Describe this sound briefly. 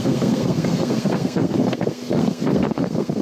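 Heavy wind buffeting the microphone on a fast-moving motorized river canoe, with water rushing and splashing along the hull.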